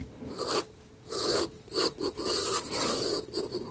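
Pencil scratching on sketchbook paper, faint, in a run of separate strokes of a second or less each as long curved lines are drawn.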